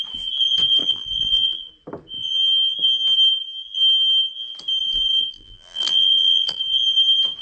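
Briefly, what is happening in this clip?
Household smoke alarms sounding during an alarm test: a steady, piercing high-pitched tone with a few short breaks, over scattered thumps of someone moving through the rooms.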